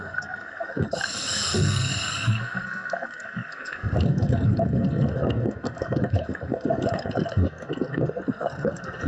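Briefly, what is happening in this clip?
Scuba diver breathing underwater through a regulator.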